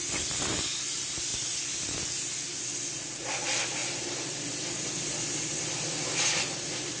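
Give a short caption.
Compressed air from a hose nozzle blowing dust out of an air compressor's cabinet.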